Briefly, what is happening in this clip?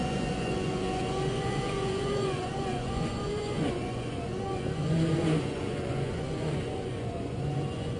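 Blade 130X electric micro helicopter spooling up.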